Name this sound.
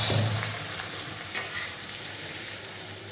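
frying food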